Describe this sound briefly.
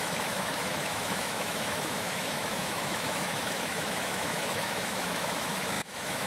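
Shallow stream running over stones and around mossy rocks, a steady rush of water.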